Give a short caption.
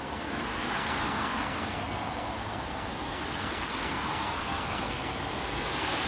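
Road traffic passing.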